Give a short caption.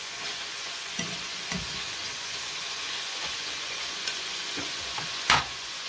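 Meatballs sizzling in oil in a frying pan.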